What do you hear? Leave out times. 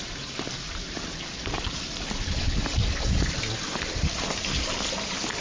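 Water dripping and splattering onto wet stone paving.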